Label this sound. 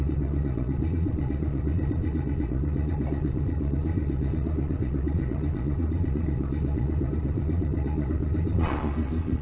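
train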